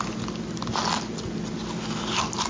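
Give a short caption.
A metal spoon scraping seeds and pulp out of a halved cantaloupe: a string of short scrapes at uneven intervals.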